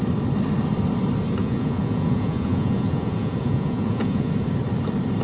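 Steady low rumble throughout, with a few faint light clicks as a small Torx bolt is worked loose by hand with a key.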